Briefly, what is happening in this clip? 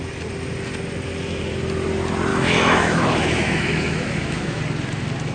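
A motor vehicle engine running close by.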